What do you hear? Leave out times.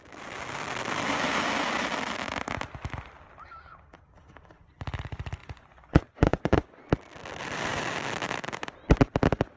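Fireworks display.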